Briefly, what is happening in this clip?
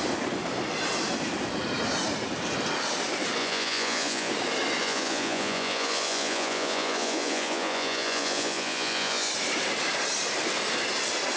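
Passing CSX intermodal freight train: steel wheels clacking over the rails in a steady, regular rhythm over a constant rolling rumble.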